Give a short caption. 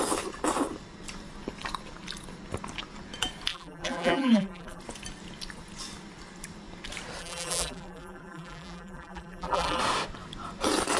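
A person slurping noodles.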